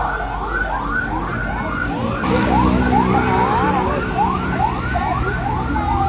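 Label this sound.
siren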